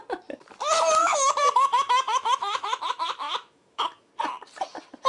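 High-pitched laughter, a fast run of ha-ha-ha pulses from about half a second in, breaking off briefly near the end before starting again.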